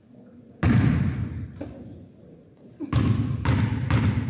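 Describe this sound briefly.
Basketball bouncing on a gym floor.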